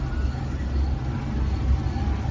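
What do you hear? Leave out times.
Distant siren rising in short repeated sweeps over a steady low rumble of traffic.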